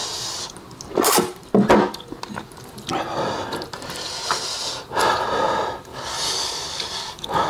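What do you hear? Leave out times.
Close-miked eating of braised pig head meat pulled off the bone by hand: wet chewing and smacking with occasional crunches and sharp clicks.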